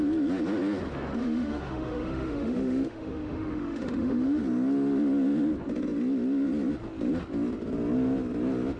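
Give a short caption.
Yamaha YZ250X two-stroke dirt bike engine under way, its pitch climbing and falling repeatedly as the throttle is worked.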